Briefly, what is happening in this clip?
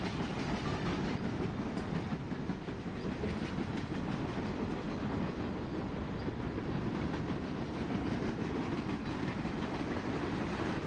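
Freight train of gondolas and tank cars rolling past at close range, its wheels clattering steadily over the rail joints.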